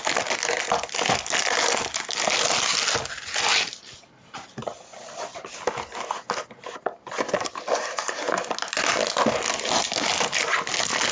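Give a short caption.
Foil wrappers of trading card packs being torn open and crinkled, with scattered rustling and clicks.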